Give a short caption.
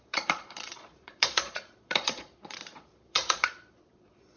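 Hand ratchet clicking in quick runs of sharp clicks as the wheel's lug nuts are tightened, with a couple of short pauses between nuts.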